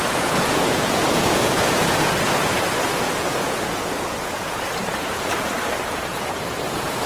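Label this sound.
ocean surf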